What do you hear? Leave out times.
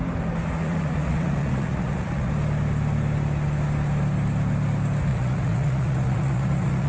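Rolls-Royce Meteorite V8 engine running on a test stand.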